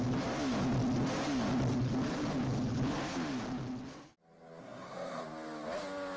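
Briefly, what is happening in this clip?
Honda JLSP 305 replica's liquid-cooled five-cylinder four-stroke racing engine revved hard at standstill with sharp throttle blips. After an abrupt cut, the bike runs at high revs under way, its note climbing, dropping at gear changes and climbing again.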